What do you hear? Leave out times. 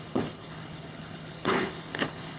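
Aari hook needle punching through fabric stretched taut on an embroidery frame as chain stitches are worked: about ten sharp pops and ticks at irregular intervals, each dying away at once.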